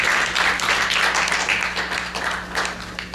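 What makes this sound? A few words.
applause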